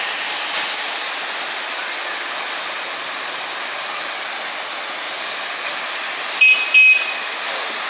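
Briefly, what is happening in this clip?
Motorbike and car traffic wading through a flooded street.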